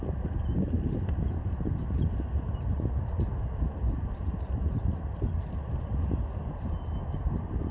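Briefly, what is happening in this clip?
Wind buffeting the microphone on an open court, a steady low rumble.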